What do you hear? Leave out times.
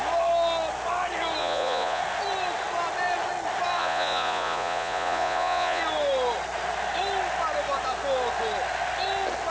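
Drawn-out goal shouting by a broadcast commentator's voice.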